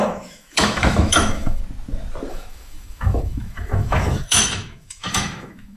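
Workshop handling noise from a bench vise being worked and a motorcycle fork leg being moved, with a few sharp metallic clanks and knocks, the loudest one late on.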